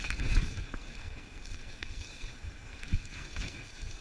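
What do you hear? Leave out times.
Mountain bike rolling fast down a dirt trail: wind buffeting the microphone, tyres hissing over dirt and the bike rattling.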